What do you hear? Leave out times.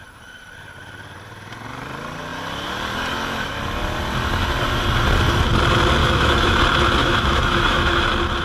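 Honda Africa Twin motorcycle's parallel-twin engine running quietly at low speed.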